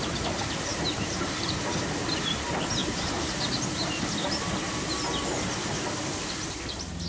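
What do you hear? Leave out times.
Small birds chirping and twittering throughout.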